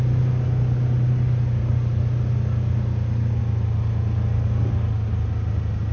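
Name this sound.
engine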